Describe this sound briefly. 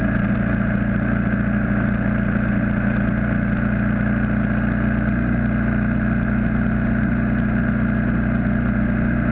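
BMW G650GS motorcycle's single-cylinder engine running steadily at cruising speed, with wind and road noise, heard from the bike itself.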